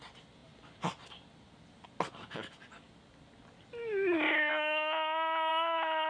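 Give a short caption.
A few soft clicks over a low hiss.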